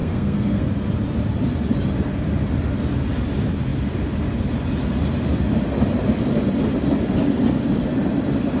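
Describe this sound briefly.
Freight train of tank cars and covered hopper cars rolling past: a steady, loud rumble of steel wheels on rail.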